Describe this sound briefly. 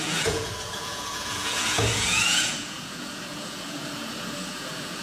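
Bench-top plastics-processing machine with clamping jaws running.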